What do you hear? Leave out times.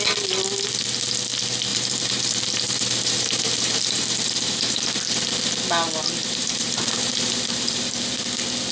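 Sliced onion sizzling steadily in hot olive oil in a frying pan, with occasional sharp crackles.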